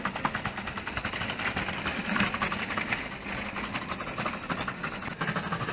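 Hornby OO gauge model train running on its track: the small electric motor hums steadily under a rapid, continuous stream of light clicks and rattles from the wheels on the rails.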